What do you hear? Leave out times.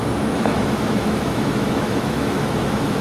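A steady mechanical hum.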